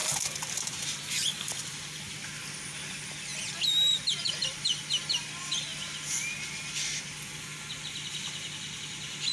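Steady low hum of a car waiting at idle, with a quick run of high, bird-like chirps about three and a half seconds in and again near the end.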